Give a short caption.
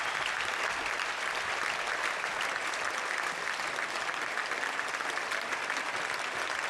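Large theatre audience applauding.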